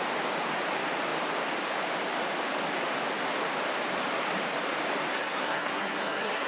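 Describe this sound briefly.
River water flowing, a steady even rush.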